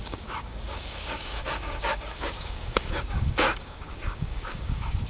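A young Entlebucher Mountain Dog panting softly close by: a quick run of short, quiet breaths, out of breath from play.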